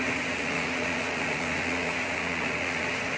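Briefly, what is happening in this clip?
Steady electrical hum with an even hiss over it, unchanging throughout, typical of running power equipment or a cooling fan.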